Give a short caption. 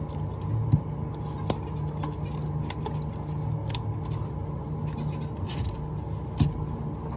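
Rubber bands being stretched and snapped against a smartphone's glass body, with fingers handling the phone.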